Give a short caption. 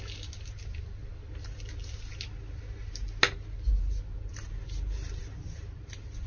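Plastic piping bag being squeezed as clear glue is piped into a glass dish: faint crinkling of the bag and soft squishing of the glue.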